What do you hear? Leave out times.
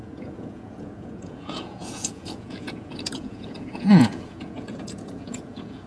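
A man chewing a mouthful of creamy rasta pasta, with small wet mouth and lip clicks over a steady low hum in the car cabin.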